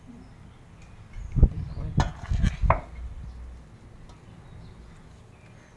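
Hands pressing crumbly churi into balls in a steel bowl: a short cluster of dull thumps and light knocks about one and a half seconds in, lasting a second and a half, with quiet room tone before and after.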